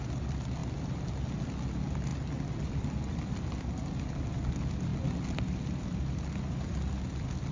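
A steady low engine drone, like a distant motor. A thin high whine above it fades out about five seconds in.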